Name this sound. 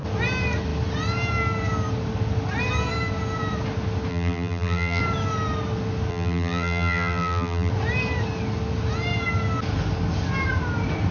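cat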